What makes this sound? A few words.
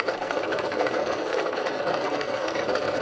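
sewing machine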